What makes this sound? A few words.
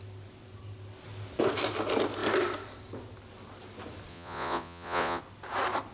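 brush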